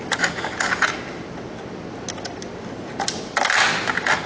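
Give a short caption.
Small plastic wrestling action figures being handled and set down in a toy ring: scattered light clicks and taps.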